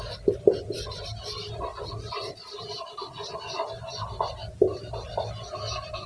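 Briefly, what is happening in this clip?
A marker pen writing on a board: a run of scratchy strokes with a few sharp taps.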